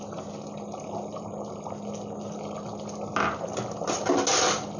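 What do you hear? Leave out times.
Thick mutton stew simmering and bubbling in an open pressure cooker.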